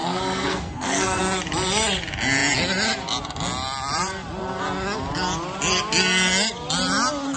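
Several remote-control 4WD racing buggies' motors whining, overlapping and rising and falling in pitch again and again as the cars accelerate and brake around the track.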